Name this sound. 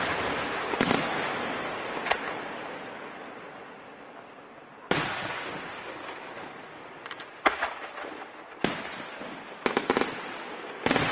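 fireworks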